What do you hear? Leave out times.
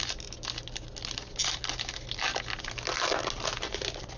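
A Topps Heritage baseball card pack wrapper being torn open and crinkled in the hands.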